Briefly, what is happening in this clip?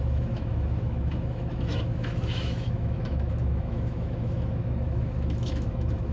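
A steady low hum.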